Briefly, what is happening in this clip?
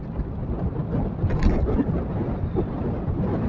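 Steady wind and road rumble heard from a camera on a moving vehicle, with nearby motorcycle traffic.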